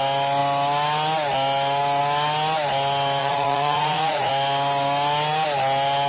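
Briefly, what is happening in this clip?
Two-stroke chainsaw ripping lengthwise through a log to mill it into a plank.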